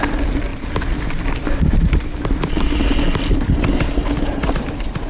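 Trek Supercaliber mountain bike climbing a loose dirt and gravel road. Its knobby tyres crunch and grip over stones, with scattered sharp ticks of grit and pebbles, and a few heavier thumps about one and a half seconds in.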